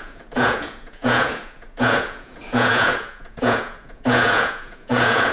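Vitamix blender pulsed about eight times in quick succession, each short burst of the motor chopping a jar of dry rolled and steel-cut oats.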